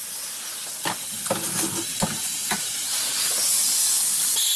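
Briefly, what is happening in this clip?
Small handheld electric power tool cutting a flattened steel half-pipe clamped in a vise, its motor giving a steady whine.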